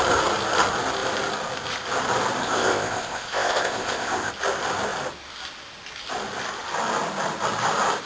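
Water splashing and sloshing, rising and falling in strength, with a brief lull a little past the middle.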